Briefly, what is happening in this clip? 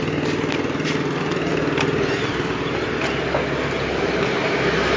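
Street traffic: small motorbike and vehicle engines running.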